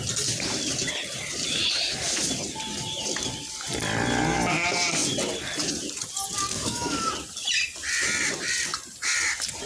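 A sheep bleating once, a long wavering call about three and a half seconds in, over short spurts of milk squirted by hand from a cow's teats into a steel pot.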